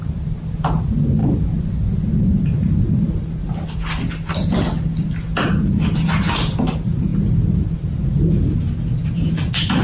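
Painted paper being handled and cut with scissors: scattered short snips and rustles, a cluster of them around the middle, over a low steady hum.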